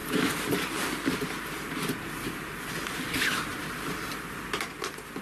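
Hands rustling and smoothing a knitted vest spread on a fabric-covered ironing board, with a couple of light knocks near the end.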